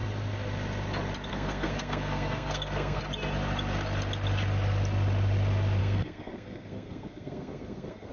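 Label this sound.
diesel engine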